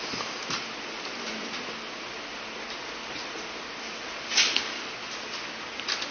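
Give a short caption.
Scattered light clicks and taps of a disassembled HP Pavilion dv6000 laptop's plastic base and motherboard being handled as the board is worked free.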